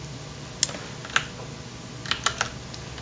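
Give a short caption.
About five faint, sharp clicks from working at a computer, scattered over quiet room tone.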